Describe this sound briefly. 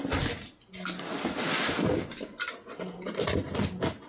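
Cardboard shipping box being handled and slit open with a box cutter drawn through its packing tape: irregular taps, knocks, scrapes and rustling.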